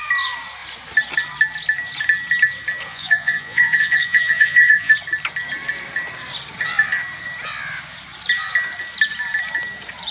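Farmyard livestock sounds: animal calls among many short, repeated high chirps over a thin, steady high tone.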